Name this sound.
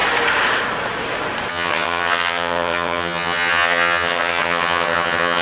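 ice skates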